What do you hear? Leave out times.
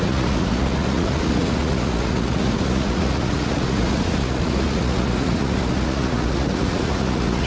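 Small trout stream running fast and full, a steady, dense rush of water.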